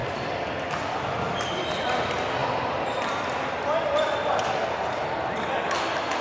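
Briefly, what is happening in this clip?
Badminton rally: rackets striking the shuttlecock in short sharp cracks at irregular intervals, with players' footfalls thudding on the wooden court. Chatter from people around the hall runs underneath.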